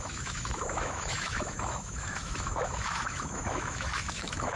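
Shallow water swishing and lapping around legs as someone wades, with soft small splashes scattered through.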